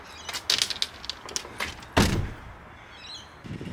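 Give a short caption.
Car driver's door open and a person climbing out, with clicks and rustles.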